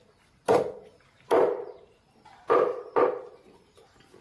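A large knife chopping raw chicken on a wooden chopping board: four sharp chops with a short ring of the board after each, the last two close together.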